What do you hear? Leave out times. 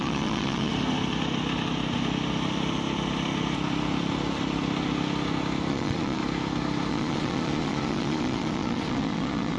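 Engines of concrete-pouring machinery running steadily, without a break, as concrete is placed on a slab: a loud, even engine drone.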